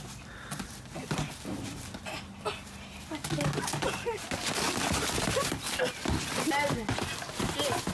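Boxing gloves landing punches in irregular, scattered hits, with short children's shouts and exclamations breaking in from about halfway through.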